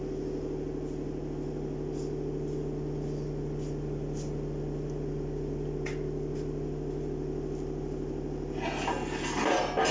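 A steady machine hum, with a few faint ticks. Near the end comes a cluster of sharp metal clanks as the steel three-point linkage lift frame is handled on the press bed.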